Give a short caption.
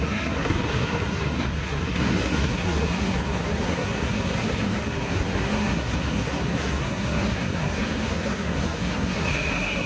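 The four Wright R-3350 radial piston engines of a Lockheed L-1049 Super Constellation running at low power as it taxis, a steady, deep, even drone.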